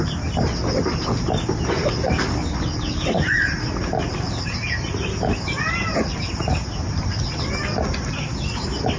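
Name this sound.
pig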